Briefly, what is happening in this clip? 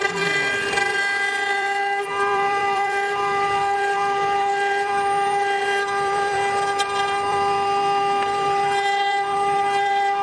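A 9018 CNC router's spindle running with a steady whine while its engraving bit cuts into wood, carving a relief.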